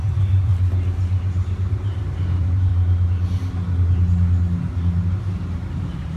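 Steady low rumbling hum, like a machine or engine running, swelling slightly now and then.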